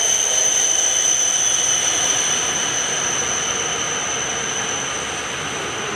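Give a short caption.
H5 series Shinkansen train pulling into a station alongside the platform.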